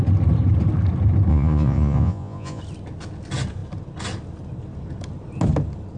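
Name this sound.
boat engine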